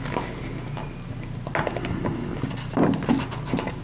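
A few soft knocks and wet plops as finely mashed coleslaw is tipped and shaken out of a takeaway tub onto a plate. The loudest knock comes about three seconds in.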